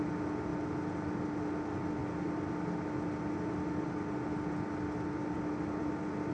the city, the country & me: may 6, 2011
Solingen, Germany, 6 May 2011, 11:51